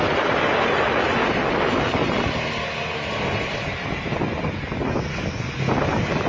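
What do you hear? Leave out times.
Off-road jeep's engine revving hard while it drives through deep mud and water.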